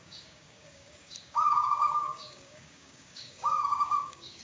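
Zebra doves (perkutut) cooing: two loud, drawn-out, level-pitched coo notes about two seconds apart, with faint short high chirps between them.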